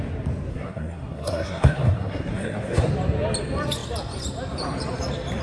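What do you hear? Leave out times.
Volleyball being struck and bounced in a gymnasium, sharp smacks scattered through a rally, with players shouting and calling out among the hits and the sound echoing in the hall.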